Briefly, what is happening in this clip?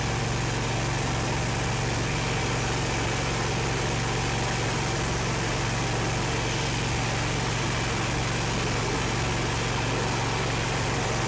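Water jetter's engine-driven high-pressure pump running steadily: a constant low drone with a hiss over it, unchanging in pitch and level.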